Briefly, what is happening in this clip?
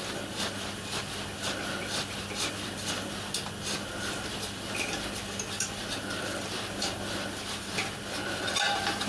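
Hand tapping a 6BA thread in a mild steel band with a tap wrench.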